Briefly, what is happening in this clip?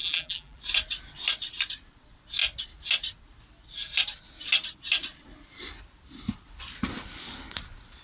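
Large scissors snipping through a sheep's wool during hand shearing: crisp clicks in quick runs of two to four.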